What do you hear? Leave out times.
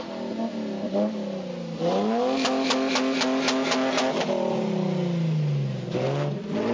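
Toyota Land Cruiser 100-series 4.5-litre straight-six petrol engine revving hard as it drives through soft sand.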